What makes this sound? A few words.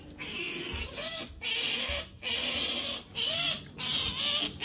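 otter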